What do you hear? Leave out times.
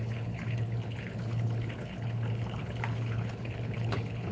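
Chicken leg pieces deep-frying in hot oil: a steady crackling sizzle, with a constant low hum underneath and a few sharp clicks.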